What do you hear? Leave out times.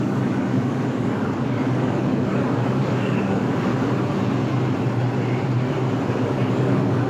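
New York City subway 4 train at a station platform: steady loud rumble and hum of the stainless-steel cars.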